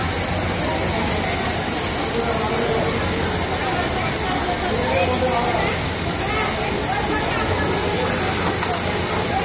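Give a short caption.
Steady hiss and hum of a busy garment-factory sewing floor, with indistinct voices chattering in the background.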